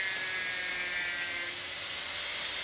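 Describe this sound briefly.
A few knocks and clicks.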